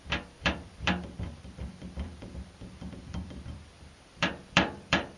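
A series of sharp knocks and taps as a small gutted largemouth bass is handled and scraped clean of belly fat on a stainless steel sink. There are three knocks in the first second, then a quicker run of about six or seven, roughly three a second, starting after about four seconds.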